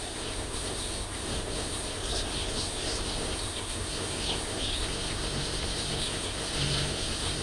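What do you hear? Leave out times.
Insects stridulating in the open.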